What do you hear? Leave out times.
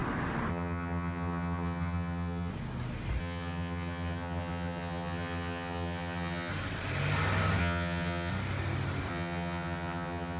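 Road traffic.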